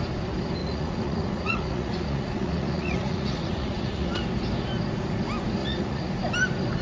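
Short high-pitched animal calls, quick chirps repeated about every second and a half, over a steady background hiss.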